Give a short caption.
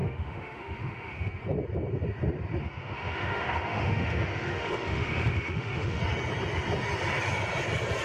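Boeing 737 jet airliner flying low overhead on landing approach, gear down.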